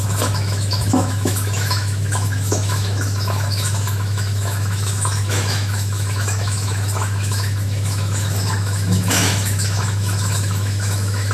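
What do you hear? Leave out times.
Small clicks and taps of a glass nail polish bottle and its cap-brush being handled.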